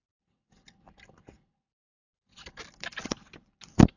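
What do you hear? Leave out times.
Scattered plastic clicks and rattles from nylon zip ties and an LED light strip being handled and fastened to the golf cart's frame bar.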